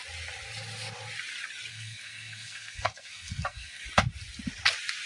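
A steady hiss, with a couple of held tones and a low hum in the first half. From about two and a half seconds in come a handful of sharp knocks from bamboo poles being handled.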